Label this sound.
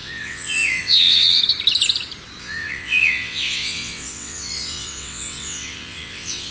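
songbird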